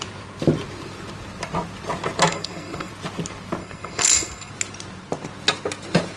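Spring clamps and a bar clamp being loosened and lifted off a plastic radio case: a run of scattered clicks and knocks, with one louder clatter about four seconds in.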